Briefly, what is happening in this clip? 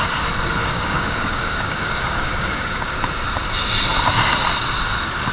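Baitcasting reel being cranked to retrieve a lure, over steady wind noise on the microphone.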